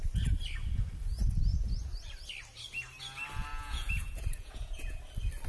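A cow moos once, a call about a second long in the middle, with a slight dip and rise in pitch. Before it, a low buffeting rumble on the microphone is the loudest sound, with a few faint high chirps.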